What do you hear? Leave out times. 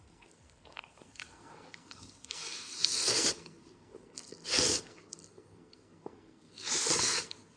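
A person eating a stir-fried noodle dish: quiet chewing, broken by three loud breathy rushes of air.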